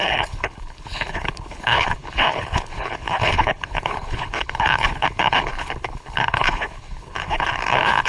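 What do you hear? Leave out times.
Footsteps crunching and scraping over loose, rounded moraine stones and gravel, with heavy, rhythmic breathing from the walker climbing uphill.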